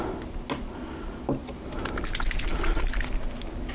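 Fingers picking at the plastic wrapper seal on the neck of a small plastic flavour bottle: two sharp clicks, then a quick run of small crackling clicks as the wrapper resists tearing.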